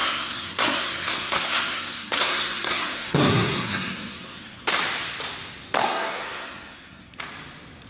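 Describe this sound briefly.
Rifle drill with marching feet in an echoing hall.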